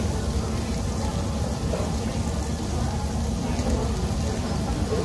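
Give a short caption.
Beef sizzling on a tabletop Korean barbecue grill, a steady hiss, with faint snatches of voices.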